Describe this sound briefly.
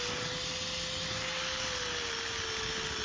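Angle grinder with an 80-grit flap wheel running steadily, sanding the rubber sidewall lugs off an RC crawler tire in light passes.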